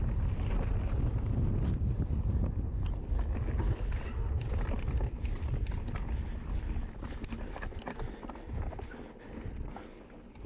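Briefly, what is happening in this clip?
Wind buffeting the microphone of a GoPro action camera on a fast mountain bike ride, over tyre rumble from the trail.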